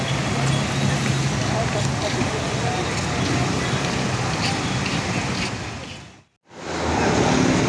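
A tour coach's diesel engine running steadily as it drives slowly past in street traffic, a low hum under general traffic noise. The sound drops away to silence for a moment near the end, then returns.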